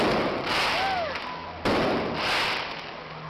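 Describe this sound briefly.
Aerial fireworks bursting overhead.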